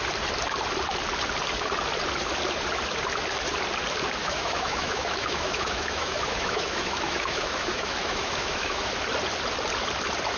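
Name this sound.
stream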